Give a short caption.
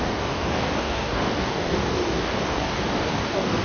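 Steady rushing outdoor background noise over an open field.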